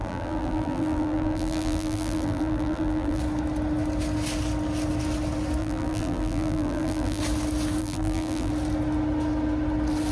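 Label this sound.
train machinery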